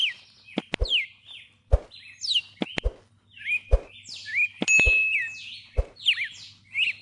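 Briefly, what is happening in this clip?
Red-cowled cardinal (galo-de-campina) singing: a steady run of short, clear whistled notes that slur up or down, repeated over and over.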